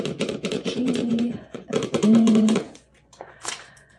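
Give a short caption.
Adhesive vinyl crackling and ticking as a weeding hook picks and peels it from its backing.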